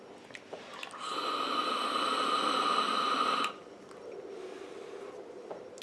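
A drag through a Freemax Starre Pure sub-ohm vape tank with both airflow slots open, fired at 30 watts: a steady hiss of air with a whistling tone through the airflow, starting about half a second in and lasting about two and a half seconds before it stops abruptly.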